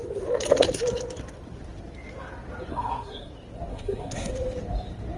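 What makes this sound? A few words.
pigeon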